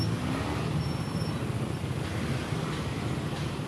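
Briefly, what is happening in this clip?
Congested street traffic heard from among slow-moving vehicles: a steady low engine drone.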